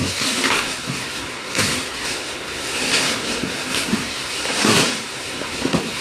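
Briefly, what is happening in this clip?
Bubble wrap and plastic packaging crinkling and rustling as it is pulled off a cardboard box, with scattered knocks from the box being handled.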